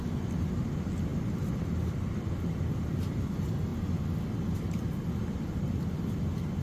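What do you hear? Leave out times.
Airliner cabin noise in flight: the steady low drone of the jet engines and airflow, with a few faint light ticks.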